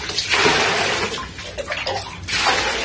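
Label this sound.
pouring water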